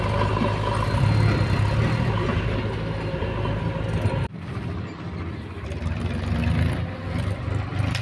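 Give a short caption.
Mahindra tractor's diesel engine running steadily under load as it pulls a trolley heaped with mud.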